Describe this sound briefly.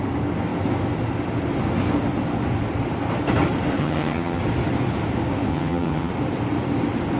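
Keio 7000 series commuter train running, heard from inside the carriage: a steady rumble of wheels and running gear on the rails. A few short, sharp knocks break through it.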